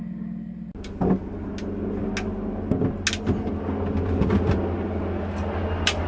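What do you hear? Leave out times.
A heavy Northstar AGM battery being set down and shifted into a plastic battery box: several sharp knocks and clunks over a steady low hum.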